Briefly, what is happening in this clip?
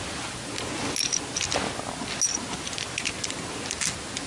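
Handling noise from a mirrorless camera and a holster cleat plate on a cork surface.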